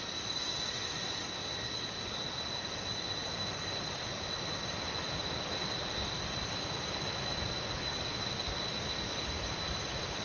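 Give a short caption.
Steady, high-pitched drone of forest insects, unbroken throughout, over a hiss of leaves and air.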